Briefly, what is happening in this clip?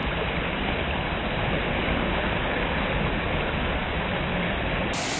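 Fast, muddy river water rushing over rocks in rapids: a steady, even noise of churning water.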